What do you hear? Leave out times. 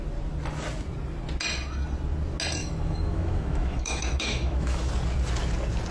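Cutlery and dishes clinking: a scattering of sharp clinks, a couple of them in quick pairs, as utensils knock against plates.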